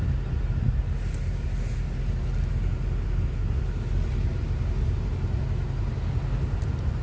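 Motor vehicle engine running steadily, a low drone with road rumble, heard from on board or close by.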